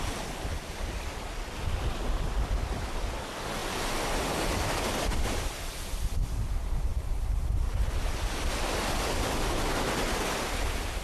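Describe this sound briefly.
Sea waves surging and breaking against the rocks of a breakwater.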